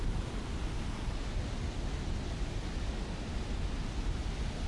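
Water pouring over a dam spillway and churning below it: a steady, low rush of noise.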